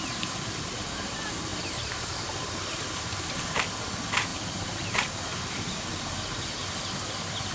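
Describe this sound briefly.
Steady outdoor background hiss with four short, sharp clicks or snaps.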